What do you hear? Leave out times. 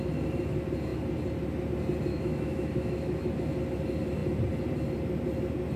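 Ship's main engine running just after start-up, heard at the exhaust funnel as a steady, dense rumble with a constant hum over it.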